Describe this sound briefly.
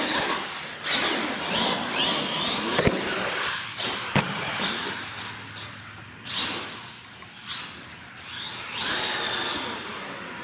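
Radio-controlled monster truck's motor whining as it revs up and down, rising and falling in pitch, with several sharp knocks as it lands and tumbles on the concrete floor and ramps.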